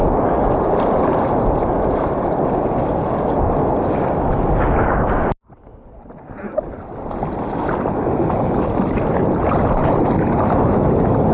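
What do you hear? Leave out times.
Steady rushing wind and surf noise on a camera microphone in the ocean.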